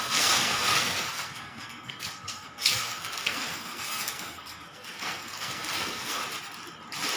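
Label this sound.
plastic wrap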